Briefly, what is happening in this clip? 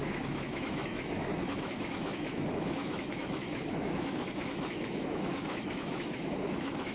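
Diesel-electric locomotive hauling a passenger train up a grade, its engine hum growing louder as it approaches.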